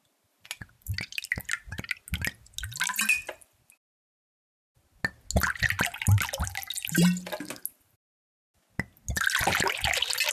Filling different glasses (small, medium and large) with liquid.